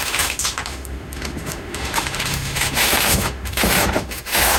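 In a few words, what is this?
cabbage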